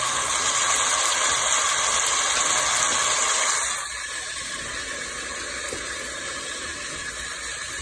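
Ground chicken keema and pre-boiled baby potatoes frying in a steel pot: a steady sizzle that drops in level about three and a half seconds in.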